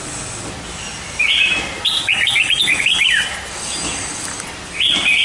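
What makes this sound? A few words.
bird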